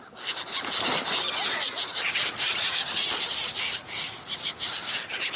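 A large flock of gulls calling at once: a dense, continuous chatter of many overlapping short cries.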